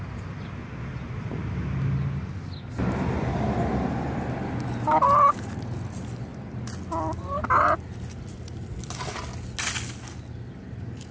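Backyard hen clucking: one loud call about five seconds in, then a short run of two or three clucks around seven to eight seconds, with a brief burst of noise near the end.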